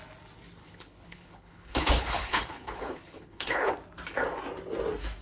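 A spoon stirring and scraping around a clay pot of coconut-milk fish curry, working the just-added tempering through. It is quiet at first, then comes in several uneven bursts of scraping and knocking from about one and a half seconds in.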